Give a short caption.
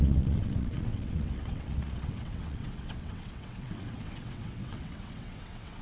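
Steady rain falling.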